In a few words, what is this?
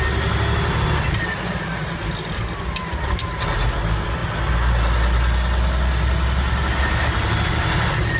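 truck engine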